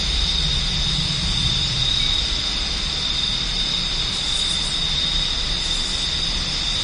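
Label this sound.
wind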